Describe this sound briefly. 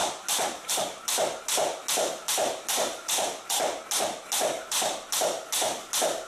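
Jump rope skipped with high knees.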